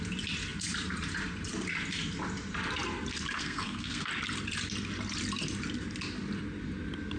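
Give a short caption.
Foot-bath water splashing and dripping in a plastic basin as hands wash and rub a pair of feet: a run of small, irregular splashes and drips.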